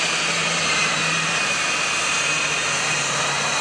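C-2 Greyhound's twin Allison T56 turboprop engines at takeoff power as the aircraft climbs out: a steady, loud propeller drone with a high turbine whine over it. The low hum drops slightly in pitch.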